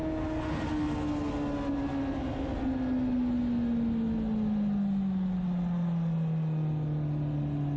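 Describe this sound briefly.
Motorcycle engine heard onboard at track speed.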